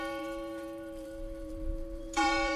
leipzig, nathanaelkirche, 12 uhr
1. september 2011, 12 uhr mittags läutet die nathanaelkirche.
Leipzig, Deutschland, September 2011